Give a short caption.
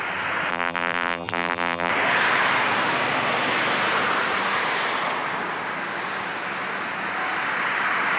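A vehicle passing.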